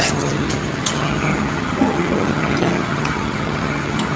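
Light clicks and taps of metal parts as a motorcycle cylinder head and a rubber hose are handled: a few scattered knocks, the loudest about two and a half seconds in, over a low steady background.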